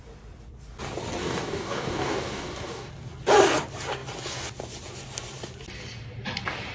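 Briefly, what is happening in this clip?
Fabric rustling and zipping as a camouflage uniform top is put on and fastened.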